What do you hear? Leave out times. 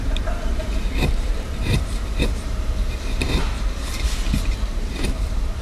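Hand-held chisel cutting and clearing wood from a carved woodblock: irregular small clicks and scrapes of the blade in the wood, over a steady low hum.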